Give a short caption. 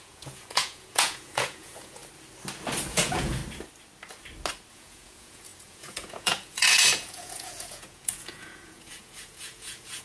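Small clicks, taps and rustles of craft supplies being handled on a cutting mat.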